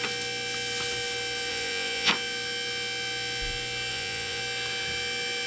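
Steady electrical hum made of several steady tones, broken by one sharp click about two seconds in and a faint knock a little later.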